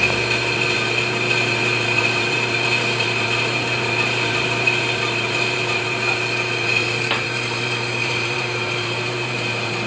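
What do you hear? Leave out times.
Metal lathe running with a flywheel turning in its chuck while its face is machined flat: a steady machine whine made of several fixed tones.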